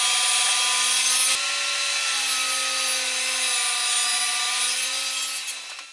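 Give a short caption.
Table saw running and ripping a stack of plywood, a loud whine of blade and motor with cutting noise, its pitch dipping and recovering as the blade works through the wood.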